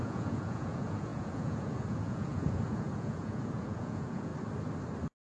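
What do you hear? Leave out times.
Steady, loud roar of cyclone-driven surf, wind and heavy rain.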